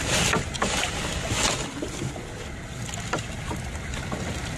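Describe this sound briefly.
Nylon fishing net being paid out by hand over the side of a small boat.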